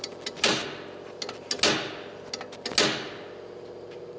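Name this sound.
slide hammer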